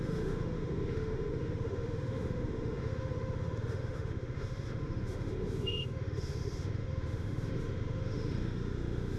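KTM RC 390 motorcycle's single-cylinder engine running steadily.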